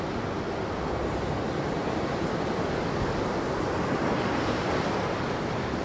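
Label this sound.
ocean waves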